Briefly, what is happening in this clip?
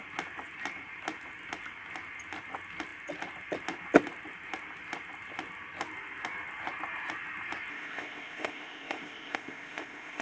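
Homebuilt 40-metre SDR receiver in LSB being tuned up the band.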